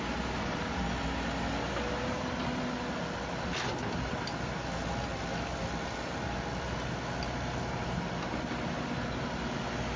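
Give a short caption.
Caterpillar E120B hydraulic excavator's diesel engine running steadily under working load while it digs and loads earth, with a held tone that wavers slightly.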